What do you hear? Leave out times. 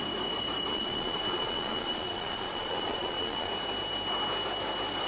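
Pet force dryer (high-velocity blower) running steadily, a loud rush of air from its hose nozzle with a constant high-pitched whine.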